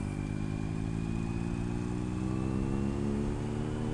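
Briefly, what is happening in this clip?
Superbike engine on its stock exhaust under way in traffic.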